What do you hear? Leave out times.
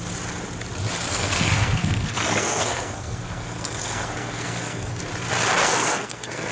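Skis carving turns on hard-packed snow.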